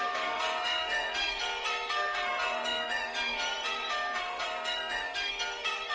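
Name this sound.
bells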